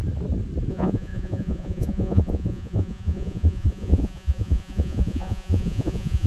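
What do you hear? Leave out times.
Wind buffeting the microphone.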